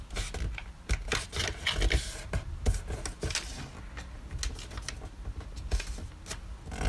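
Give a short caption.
Square sheet of colored origami paper being folded and creased by hand: irregular crinkling rustles and crisp clicks as the folds are pressed flat.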